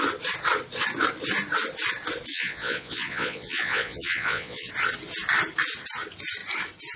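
Metal spoon scraping round a pan in quick repeated strokes, about three a second, stirring semolina into boiling spiced water as it thickens.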